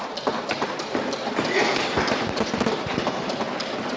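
Members of parliament thumping their wooden desks, the customary applause of the house, as a scatter of knocks that thickens into a dense run about two and a half seconds in, over a murmur of voices in the chamber.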